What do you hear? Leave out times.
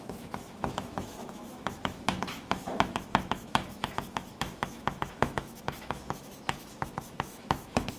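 Chalk writing on a chalkboard.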